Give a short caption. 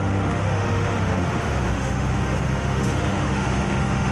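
Dennis Dragon double-decker bus running on a wet road, heard from inside on the upper deck.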